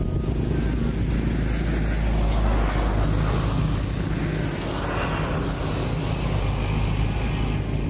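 Low engine rumble of a motor vehicle, swelling and fading as it passes about halfway through.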